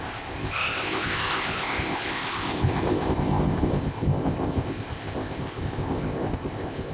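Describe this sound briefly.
Surf washing up the beach, with wind buffeting the microphone.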